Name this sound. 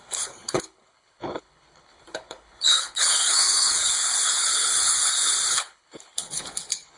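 power drill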